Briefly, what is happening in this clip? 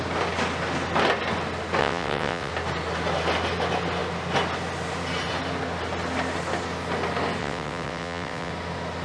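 Komatsu PC490 long-front demolition excavator's diesel engine running steadily, with irregular crunching and cracking of concrete as its tool breaks up the wall of a concrete bell tower.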